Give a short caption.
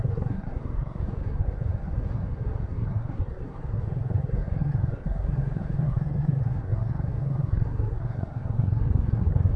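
Royal Enfield Classic 350's single-cylinder engine and exhaust running steadily while the bike is ridden, picked up on a lavalier mic, with its low note shifting slightly with the throttle.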